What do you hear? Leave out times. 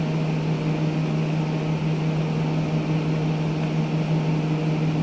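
Steady machine hum from a motor running without change: one strong low tone with fainter overtones above it and a constant hiss.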